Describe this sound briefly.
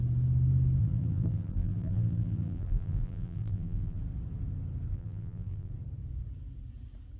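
Exhaust drone of a Ram 1500 pickup fitted with an MBRP aftermarket muffler, heard from inside the cabin during normal driving.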